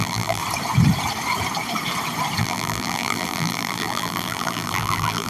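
Shallow stream water running steadily over a small waterfall of stacked rocks, with a low thump about half a second in.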